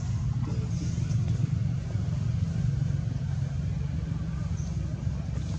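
A steady low rumble, like a motor running or traffic, with a few brief faint high chirps near the start and about four and a half seconds in.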